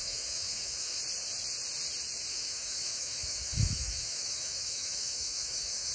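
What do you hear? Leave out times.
Steady high-pitched hiss.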